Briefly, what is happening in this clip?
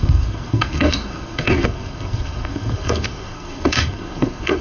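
Metal hand tools clinking and tapping against the cast-aluminium crankcase of a Simson moped engine, a handful of sharp, irregular clicks with pauses between them.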